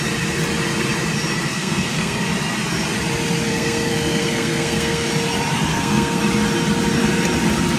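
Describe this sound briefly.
Vacuum cleaner running steadily with a constant whine, sucking through a homemade bucket cyclone separator as its wand picks up debris off a concrete floor.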